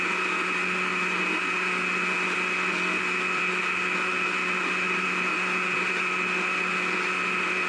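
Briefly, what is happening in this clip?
Small chainsaw running steadily at full speed while the nose of the bar cuts into a small block of wood. It holds one steady pitch the whole time.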